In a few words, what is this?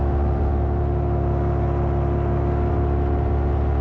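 paramotor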